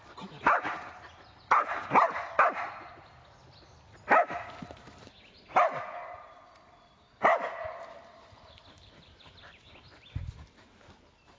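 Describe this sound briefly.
A Laika barking at a wild boar, holding it at bay.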